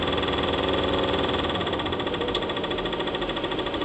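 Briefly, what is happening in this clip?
Cummins ISL diesel engine of an Orion VII NG transit bus with an Allison B400R automatic transmission, running with a steady drone.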